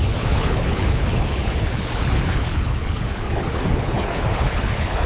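Steady sea surf washing against a rocky shore, with wind buffeting the microphone in a low, fluttering rumble.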